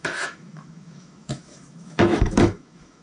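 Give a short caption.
Handling noises from quilting work: a scatter of sharp knocks and clacks.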